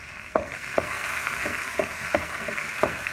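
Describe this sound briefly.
Chopped onions and dried red chillies sizzling in hot oil in a metal kadai.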